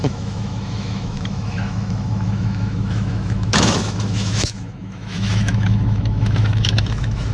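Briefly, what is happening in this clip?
Truck engine idling steadily.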